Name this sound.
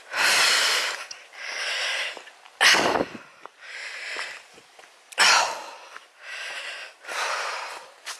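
breathing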